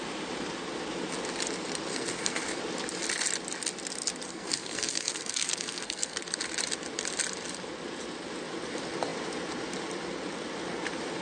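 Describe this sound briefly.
Close-up eating of cottage cheese: wet mouth clicks and crackles, over a steady low rumble.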